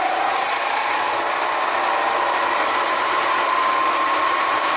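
Go-kart engine running under throttle as the kart accelerates out of a corner, its note rising slowly and steadily, over a constant hiss of wind and track noise.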